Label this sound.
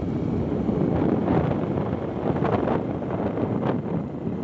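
wind noise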